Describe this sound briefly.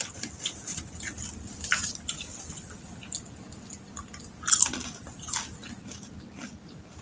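Popcorn being chewed close to the microphone: quiet crisp crunches through the whole stretch.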